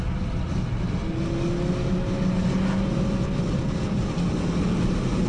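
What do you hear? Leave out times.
Five-cylinder turbo car driving, heard from inside the cabin: steady engine and road noise.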